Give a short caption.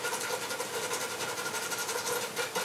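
Small brush scrubbing rapidly back and forth over a circuit board, cleaning solder flux off a freshly soldered surface-mount resistor with rubbing alcohol. A faint steady hum runs underneath.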